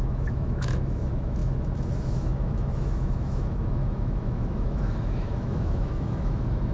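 Steady road and tyre noise with engine hum inside a Kia K3 sedan's cabin, cruising at expressway speed, with one short click about half a second in.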